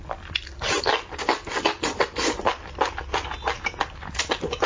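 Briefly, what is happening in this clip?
Close-miked chewing of chili-oil-soaked enoki mushrooms: a dense run of wet, crunchy mouth clicks.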